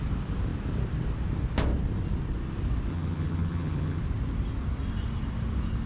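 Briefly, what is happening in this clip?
Outdoor urban riverside ambience: a steady low rumble of distant traffic.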